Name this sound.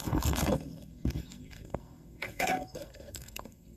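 handling noise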